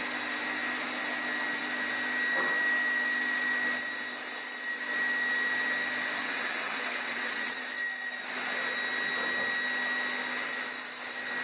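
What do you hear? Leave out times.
Leico Leifeld PNC 106 CNC metal spinning lathe running: a steady whirring hiss with a thin high whine as the spindle turns the metal part under the forming rollers.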